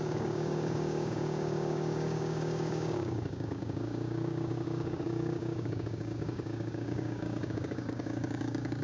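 A Yamaha Fino scooter's single-cylinder four-stroke engine, bored up to 200 cc and fitted with a CLD FFA-type aftermarket exhaust, running steadily without being revved. Its note drops slightly about three seconds in.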